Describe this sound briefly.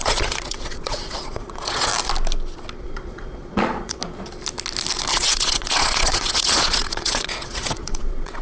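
Plastic shrink-wrap being slit and pulled off a small trading-card box.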